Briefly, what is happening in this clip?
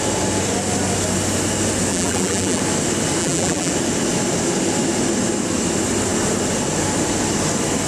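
Loud, steady industrial machinery noise from a waste-gasification power plant.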